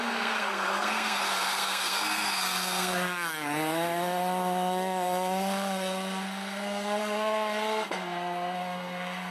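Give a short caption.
Rally cars, among them Subaru Impreza WRX STI hatchbacks with turbocharged flat-four engines, driving past one after another. The engines rev hard and drop in pitch through gear changes and corners, over tyre noise. There are three passes.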